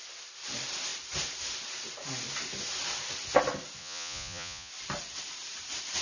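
Irregular knocks, scrapes and rustling as pieces of cow leg are handled for washing, over a faint hiss.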